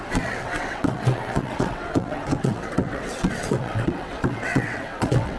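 A long fish knife chopping a dolphin fish (mahi-mahi) into chunks on a wooden stump chopping block: sharp chops, about two to three a second, each blade stroke going through the fish and striking the wood.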